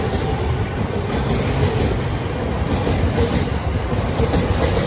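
Chuo-Sobu Line commuter electric train running along the platform close by: a loud, steady rumble of steel wheels on rail, broken by repeated clicks as the wheels cross rail joints.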